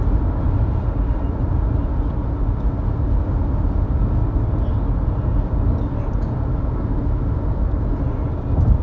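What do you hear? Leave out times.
Steady low rumble of a car driving, heard from inside the cabin.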